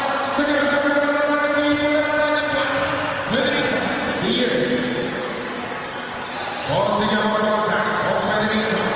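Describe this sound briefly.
A basketball bouncing on a wooden gym court during play, under a commentator's almost continuous talk.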